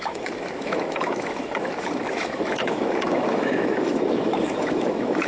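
Water lapping and sloshing against a small fishing boat's hull, building up in the second half, with scattered sharp clicks and knocks from handling in the boat.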